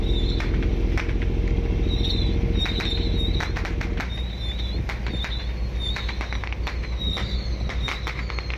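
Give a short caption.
Engine of a fishing boat under way, a steady low rumble mixed with wind and sea noise.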